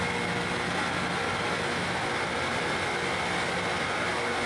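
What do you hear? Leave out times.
Loram rail grinder at work on the rails: a steady, harsh rushing noise from the grinding stones on the steel rail, over the low drone of the machine's diesel engines.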